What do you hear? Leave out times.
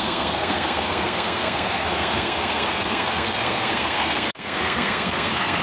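Steady rush of a rocky mountain stream spilling over small cascades, with two very brief dropouts in the sound.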